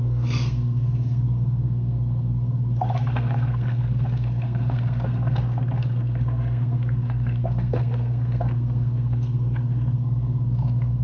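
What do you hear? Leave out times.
A steady low hum runs throughout, with a few light clicks and knocks.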